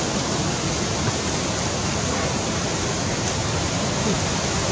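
Steady, even hiss of background noise, with no calls or distinct sounds standing out.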